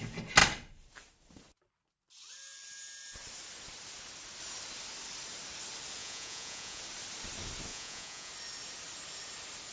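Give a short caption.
Angle grinder running steadily as it grinds and cuts steel, with a few abrupt breaks.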